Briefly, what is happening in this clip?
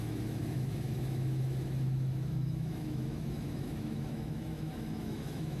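Double-stack container train rolling steadily past: a continuous rumble of wheels on the rails with a steady low hum.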